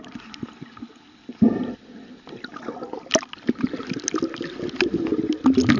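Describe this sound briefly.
Pool water heard from a camera at and under the surface during underwater hockey: sloshing and gurgling, with scattered sharp clicks and knocks.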